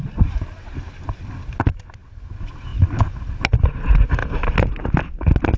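Irregular knocks and bumps against a small fibreglass fishing boat, over a low rumble of wind and water.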